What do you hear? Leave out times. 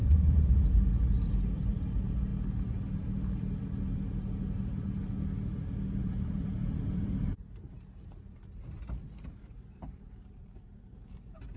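Car cabin road noise while driving: a steady low rumble.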